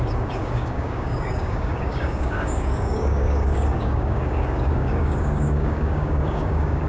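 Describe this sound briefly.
Several birds calling.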